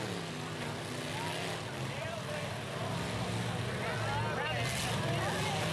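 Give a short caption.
Several demolition derby pickup trucks' engines revving up and down again and again as the trucks drive and ram each other, over a dense background of crowd noise.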